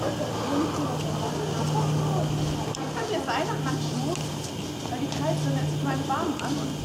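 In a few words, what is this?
footsteps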